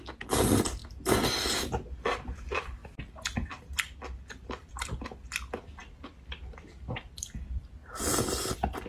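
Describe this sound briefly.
Close-up mouth sounds of a person eating enoki mushrooms in spicy red broth.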